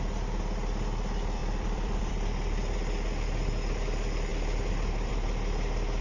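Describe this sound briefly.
Mercedes-Benz truck's diesel engine running steadily at slightly raised revs to drive the tipper's hydraulic pump, while the multi-stage telescopic cylinder extends and tips the dump body to unload gravel.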